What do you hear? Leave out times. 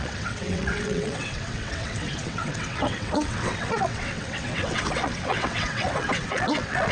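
Waterfowl calling in a farmyard.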